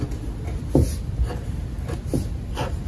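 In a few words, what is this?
marker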